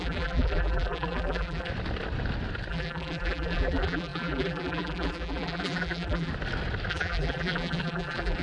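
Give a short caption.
Mountain bike riding fast down wet dirt singletrack, heard from a camera mounted on the bike: a steady rush of wind and tyre noise with rattles and knocks from bumps along the trail.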